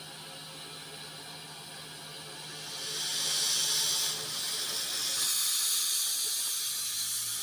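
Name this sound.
steam locomotive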